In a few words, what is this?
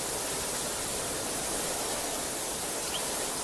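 wind and bird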